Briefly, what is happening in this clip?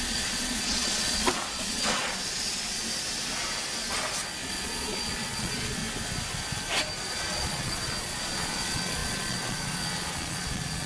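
2-6-2T tank steam locomotive hissing steam as it pulls passenger coaches slowly past, with a steady high whine and a few sharp clanks as the cars roll by.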